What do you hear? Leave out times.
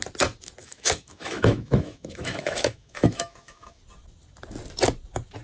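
Hands kneading, squeezing and stretching a large mass of glossy slime. It gives off rapid sticky crackling and popping clicks in bursts, with short pauses between handfuls.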